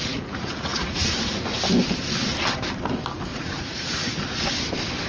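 Palms rubbing and pressing across a closed paper journal page in repeated strokes, a soft papery swishing with a few light ticks. This is the spreading of acrylic paint drops pressed between the pages.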